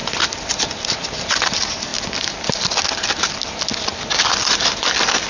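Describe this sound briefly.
Aluminium foil crinkling and crackling as it is unwrapped by hand.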